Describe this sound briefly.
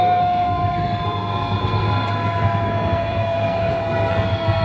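Helicopter turbine whine and rotor drone heard inside the passenger cabin. The whine falls slowly in pitch over a steady low hum as the helicopter sets down on the landing pad.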